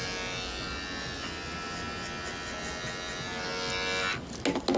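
Small electric pet hair clipper buzzing steadily for about four seconds, then switched off; two sharp knocks follow near the end.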